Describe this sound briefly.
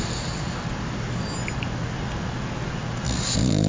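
Sleeping puppy snoring.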